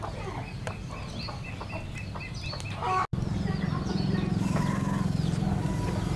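Chickens clucking and small birds chirping. About halfway through, a low steady hum comes in beneath them and becomes the loudest sound.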